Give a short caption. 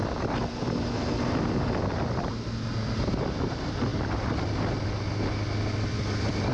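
Sport motorcycle engine running at steady cruising revs under heavy wind noise on the microphone. The engine note shifts slightly a few times.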